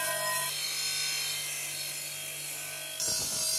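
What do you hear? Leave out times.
Bench grinder running with a wire wheel brushing the rust and old seasoning off a cast iron pan.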